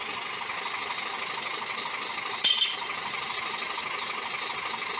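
Scania P440 XT truck's 13-litre six-cylinder diesel idling steadily. About halfway through there is a brief, sharp double click.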